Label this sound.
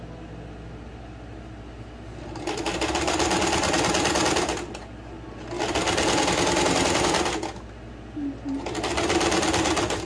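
sewing machine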